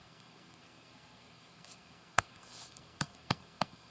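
Sharp clicks from a computer keyboard and mouse: one about two seconds in, with a short soft hiss after it, then three more spread over the next second and a half.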